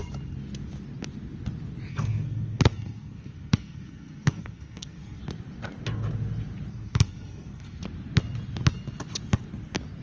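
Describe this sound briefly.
Nike Jordan Hyper Grip 4P basketballs bouncing during shooting practice: a scatter of sharp, irregularly spaced thuds, with a low hum coming and going behind them.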